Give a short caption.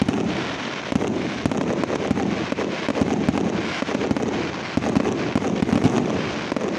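Aerial fireworks display.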